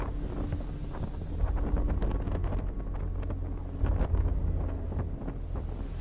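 Strong wind buffeting the microphone over the rush of storm waves and spray below a ship's side, gusting unevenly.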